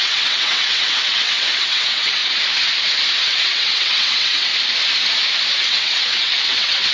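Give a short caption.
Heavy rain pouring steadily, a dense even hiss with no breaks.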